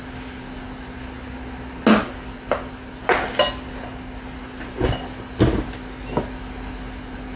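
A series of knocks and clinks as a glass mixing bowl and other kitchen items are set down and moved on a wooden table. The loudest knock comes a little over one and a half seconds in, followed by about half a dozen lighter ones, over a faint steady hum.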